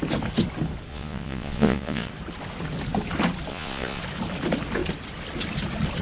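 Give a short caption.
Wind buffeting the microphone and choppy waves slapping a small fishing boat's hull, with scattered knocks and splashes as a walleye is played, netted and brought aboard.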